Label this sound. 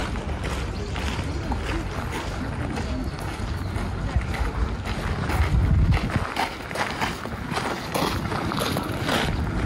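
footsteps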